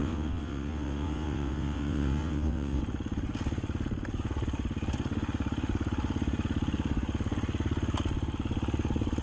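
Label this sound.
dirt bike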